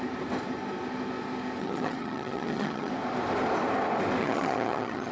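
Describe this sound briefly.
Sanriku Railway diesel railcar running along the line: a steady engine drone with a held tone over the roll of the wheels on the rails.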